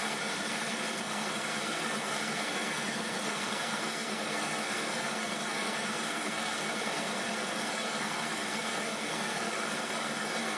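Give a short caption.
FSD audio Standart 165 V 6.5-inch pro-audio midrange speaker playing a steady hiss-like noise test signal at constant level, with almost no deep bass in it. It is being run for a loudness measurement.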